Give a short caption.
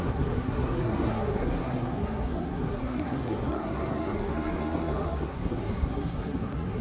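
Motorcycle engine running while riding, its pitch rising and falling several times as the throttle is opened and eased, over steady wind and road noise.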